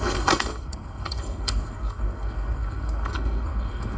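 Sharp metallic clicks and clinks as the wheel is fitted and screwed onto the front of a Korum chair-barrow frame, the loudest about half a second in, over a steady low rumble of nearby road traffic.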